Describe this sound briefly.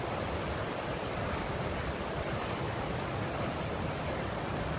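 Steady rush of whitewater from a standing river wave, fast water pouring over a ledge and breaking into foam.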